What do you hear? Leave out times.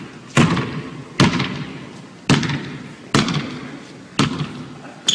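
Basketball dribbled on a hardwood gym floor.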